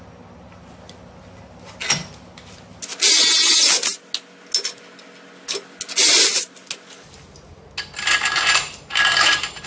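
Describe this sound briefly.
Steel roller chain, sprockets, nuts and a threaded rod handled by hand, giving a run of separate metallic clicks and clinks.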